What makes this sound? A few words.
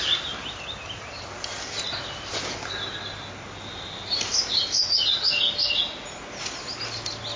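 bird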